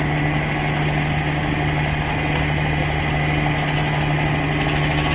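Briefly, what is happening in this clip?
Steady low drone of a river passenger launch's engine running at an even pace.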